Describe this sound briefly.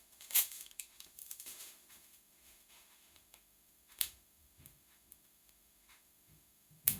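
Crinkling and tearing of a toy's wrapper being picked open by hand, with quick sharp clicks and crackles.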